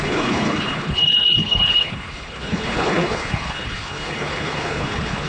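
4x4 engine running as the vehicle is driven slowly over a rough off-road trail section. A brief high, steady tone sounds for about a second, about half a second in.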